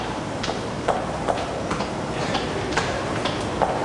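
Footsteps climbing steps: sharp, evenly spaced clicks of shoes, about two a second.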